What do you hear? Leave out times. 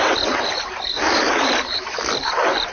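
African elephants drinking at a waterhole.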